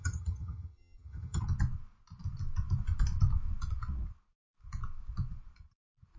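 Typing on a computer keyboard: quick key clicks in several bursts, with short silent gaps between them.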